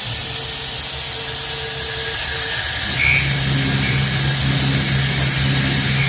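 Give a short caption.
Grizzly G0704 CNC mill cutting an aluminium block, with a steady hiss from the coolant nozzles blowing at the cutter.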